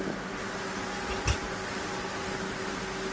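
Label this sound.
hum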